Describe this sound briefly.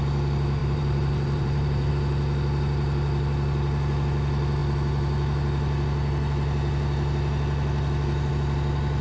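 Diesel engine of a crane truck running steadily at a constant speed.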